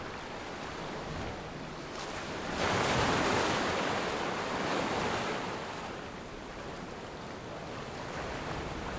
Soundscapes > Nature
Beach Cave XY ST
Tascam dr-100mkiii Rhode XY stereo mic
ocean, sea, beach